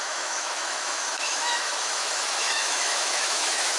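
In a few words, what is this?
insects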